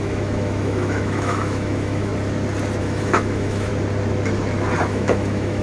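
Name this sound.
pan and spatula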